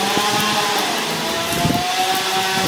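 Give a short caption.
Small petrol power saw running continuously under varying load.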